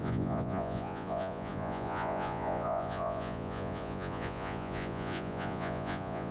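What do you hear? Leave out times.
Dogs panting as they play around a rope toy.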